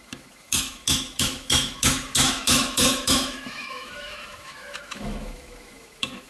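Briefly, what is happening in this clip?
Quick, sharp metal taps driving the sear pin home in a Sig Sauer P226 pistol frame.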